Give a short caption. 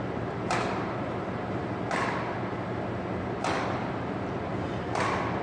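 Badminton racket strings striking a shuttlecock in a rally.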